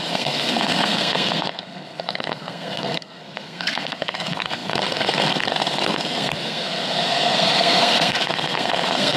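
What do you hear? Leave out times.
Wind buffeting the microphone as the Bolliger & Mabillard hyper coaster train runs along its steel track at speed, with rattling from the train.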